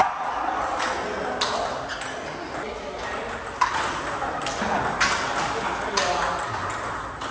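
Table tennis balls struck in a multi-ball drill: sharp, regular clicks of the celluloid ball on the paddle, including one faced with short-pimpled rubber, and on the table. The clicks come about once every second to second and a half.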